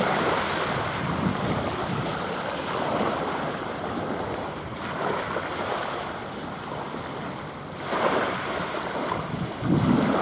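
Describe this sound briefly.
Wind buffeting the microphone over small waves washing on the shore.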